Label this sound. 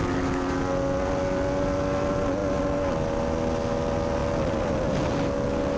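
motorcycle engine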